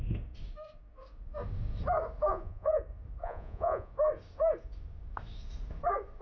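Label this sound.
dog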